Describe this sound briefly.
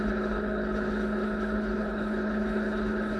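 Sport motorcycle engine running steadily at highway cruising speed, one held engine note under a constant wind rumble on the microphone.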